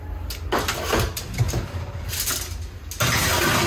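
An oven door being opened and a metal sheet pan with a wire rack being handled at it: a few light knocks, then a longer scraping rush near the end.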